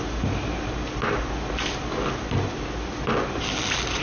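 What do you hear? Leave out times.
Soldering iron working a stained glass seam.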